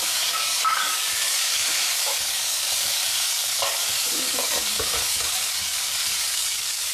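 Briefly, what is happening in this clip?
Spiced pasta and vegetables sizzling in a frying pan with a steady hiss while a spatula stirs them, with short scrapes and taps of the spatula against the pan.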